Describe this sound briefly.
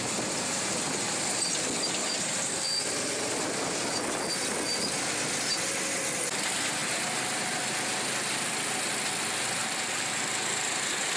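Small go-kart engines running steadily as several karts drive around a track, heard from a moving kart with a dense, even rush of road and wind noise.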